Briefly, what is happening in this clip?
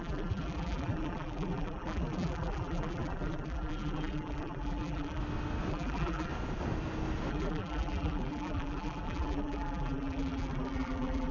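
Yamaha YZF-R6 sport bike's 600cc inline-four engine running under a loud, steady rush of riding wind.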